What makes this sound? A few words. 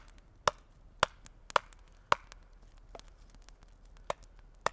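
hatchet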